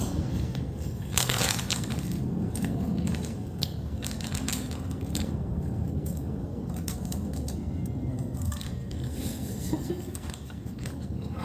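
Chewing and crunching of food close to the microphone, heard as irregular crisp crackles over a steady low hum.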